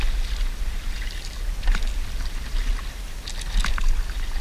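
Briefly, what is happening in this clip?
Stand-up paddleboard paddle strokes.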